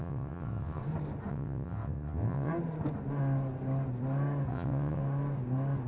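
Rally car engine heard from inside the cabin: the revs fall as the car slows into a bend, then climb sharply about halfway through as it accelerates out, and hold with small rises and dips. A few short knocks sound over it.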